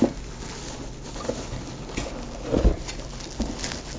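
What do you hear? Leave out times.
Bubble wrap and plastic packaging crinkling and rustling, with scattered small clicks, as a stainless steel turbo outlet pipe is unwrapped and pulled out of a cardboard shipping box.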